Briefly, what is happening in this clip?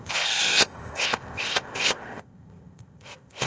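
Red cordless drill/driver running in short bursts as it drives the screws of hose clamps tightening down over JB Weld on a rusted exhaust pipe. There are three bursts.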